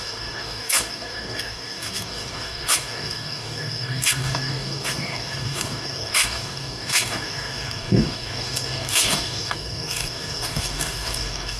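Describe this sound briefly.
Knife cutting hands of green bananas from the bunch's stalk.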